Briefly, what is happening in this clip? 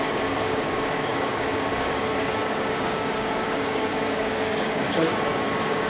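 Induction cap sealing machine with its conveyor running: a steady mechanical hum with several steady tones.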